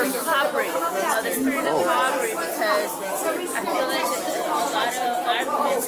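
Indistinct voices of several people talking quietly at once in a large room.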